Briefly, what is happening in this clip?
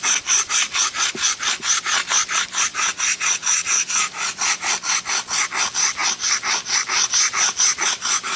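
A hand-held stone rubbed rapidly back and forth on a flat stone slab, grinding its edge.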